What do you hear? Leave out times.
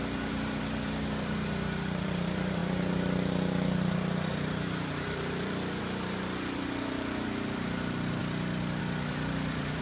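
Small engine on a walk-behind ice-painter sprayer cart running steadily.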